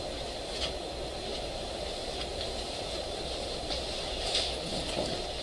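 Steady low room hum, the background noise of a lecture room's ventilation or projector, with a few faint clicks.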